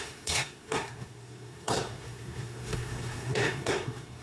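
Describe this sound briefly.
A utensil stirring corned beef in a frying pan.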